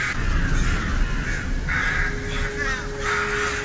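Crows cawing, about five harsh caws spread across a few seconds, with a faint low steady tone coming in about halfway through.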